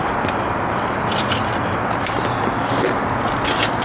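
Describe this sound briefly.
Steady high-pitched chirring of insects.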